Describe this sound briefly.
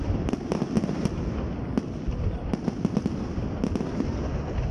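Fireworks display: a continuous run of sharp bangs and crackling from bursting shells, with a crowd's voices underneath.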